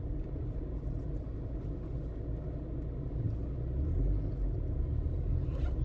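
Steady low rumble of a car's engine and running gear heard from inside the cabin as the car idles and edges forward slowly, growing slightly louder about three and a half seconds in.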